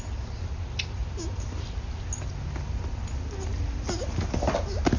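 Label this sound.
squirrel monkey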